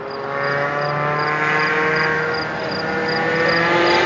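A car's engine accelerating on a race track, its pitch climbing steadily as it pulls through a gear and growing louder over the first two seconds.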